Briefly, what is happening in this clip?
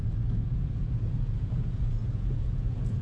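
Steady low rumble of a car driving on a wet road, heard from inside the cabin.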